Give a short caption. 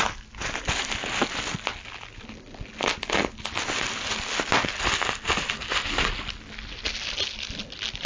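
Plastic bubble wrap being unwrapped and crumpled by hand: irregular crinkling and crackling.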